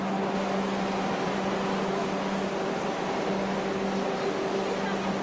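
Steady low mechanical hum over a constant wash of background noise.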